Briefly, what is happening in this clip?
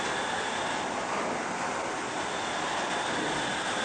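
Shonan Monorail suspended monorail train standing at the platform, its onboard equipment giving a steady rushing hum with high, thin whining tones.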